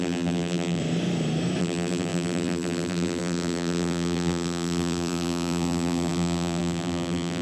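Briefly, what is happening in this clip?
Red International Harvester light limited super stock pulling tractor's turbocharged diesel engine running flat out under load as it drags the sled, with a steady high turbo whistle over the engine.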